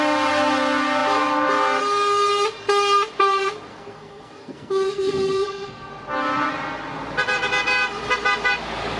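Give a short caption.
Truck air horns blowing as a convoy of semi-trucks passes, several pitches at once.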